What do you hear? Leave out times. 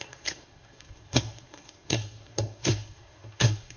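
Hands kneading and squeezing a thick glittery slime, giving many small sticky clicks, pops and squishes.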